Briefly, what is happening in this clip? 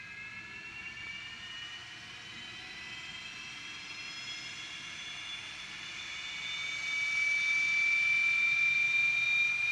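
Honeywell TPE331-12 turboprop engine of a converted Antonov An-2 starting up.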